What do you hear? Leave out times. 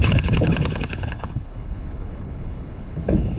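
Battery toy train's motor and gears clattering in two bursts of fast, even clicks, with a few sharp knocks between them. The train does not move along the track, so it appears stalled.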